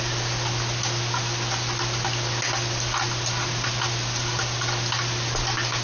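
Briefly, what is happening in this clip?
Small, irregular clicks and ticks of a slot screwdriver turning the short stock screw out of an airsoft Thompson M1A1, over a steady low hum.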